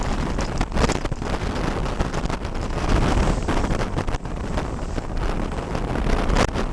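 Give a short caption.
Heavy wind buffeting the microphone aboard an Elliott sportsboat beating upwind in strong gusts, over the rush of water past the heeled hull as it drives through the waves. Occasional sharp slaps stand out from the steady rumble.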